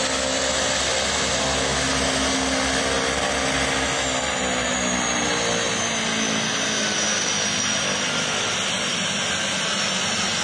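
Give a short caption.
Twin turboprop engines of a de Havilland Canada Twin Otter running as it taxis on the runway, with a steady propeller drone and a high turbine whine that drifts in pitch.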